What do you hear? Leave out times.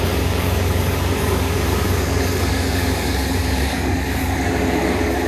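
Kubota ER470 combine harvester running steadily while harvesting rice: its diesel engine and cutting and threshing machinery make an even, continuous drone with a strong low hum.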